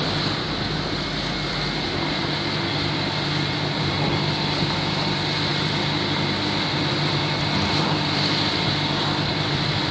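Steady road noise from riding along a street: a vehicle engine hums at an even pitch under a continuous rush of noise, with no sudden events.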